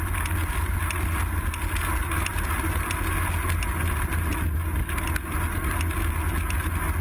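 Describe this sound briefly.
Steady wind buffeting and road vibration picked up by a seat-post-mounted GoPro Hero 2 on a moving road bike, a loud, low, unbroken rumble.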